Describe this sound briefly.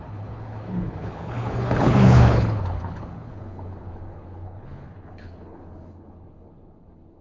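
Road traffic, with one vehicle passing close.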